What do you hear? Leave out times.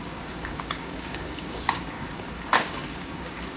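Crappie frying in hot oil in a wok: a steady sizzle, broken by sharp clicks of the spatula knocking against the pan as the fish is turned.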